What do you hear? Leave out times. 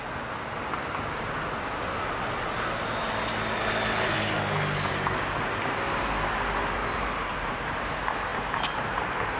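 A road vehicle passing by.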